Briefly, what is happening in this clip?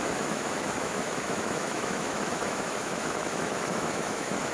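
Heavy downpour, a steady dense hiss of rain on clay roof tiles, banana leaves and the umbrella overhead.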